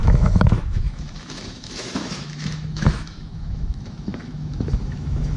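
Plastic water bottles being set into a hard plastic cooler: a few hollow knocks and clunks at uneven intervals, the sharpest about two and a half seconds in.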